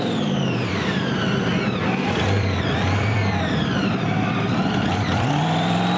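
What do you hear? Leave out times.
Off-road vehicle engine revving up and down over and over, its pitch rising and falling in repeated swells.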